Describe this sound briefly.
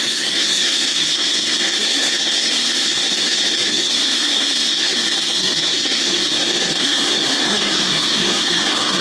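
Insects droning in a steady, high-pitched chorus without a break.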